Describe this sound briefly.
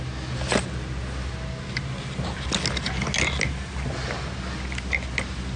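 Handling of a zippered hard-shell lens case and clip-on phone lens.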